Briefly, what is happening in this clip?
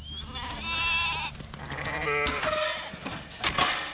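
Dohne × White Suffolk lambs and ewes bleating in a drafting race, about five separate calls, some with a wavering quaver.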